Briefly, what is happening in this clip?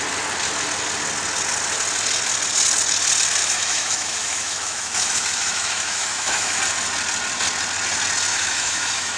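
Diesel freight locomotive running as it approaches and passes close by.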